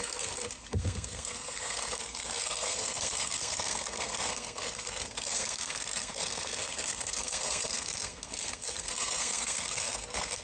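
Plastic cake-mix bag crinkling and rustling as it is squeezed and shaken out over a bowl, the dry mix pouring into it. A short thump about half a second in.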